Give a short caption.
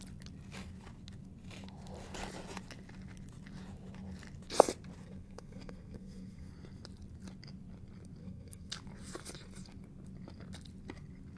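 Close-up biting and chewing of a toasted chicken club sandwich, with many small crunching clicks.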